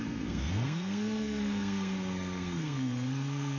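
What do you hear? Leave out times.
Chainsaw running at high revs under load in an Alaskan mill, ripping lengthwise through an ash log.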